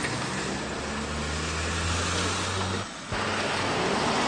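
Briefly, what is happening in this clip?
Steady rushing noise of passing road traffic with wind on the camcorder microphone.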